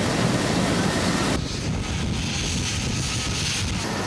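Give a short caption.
Large transport helicopter running with its rotors turning: a steady, loud rotor and turbine noise that changes abruptly in level and character a few times.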